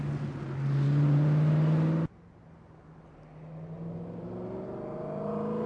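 BMW E92 M3's V8 engine running as the car passes close by, the note holding steady, until it cuts off abruptly a little over two seconds in. Then the engine is heard again, quieter at first, its pitch rising and growing louder as the car accelerates toward the listener.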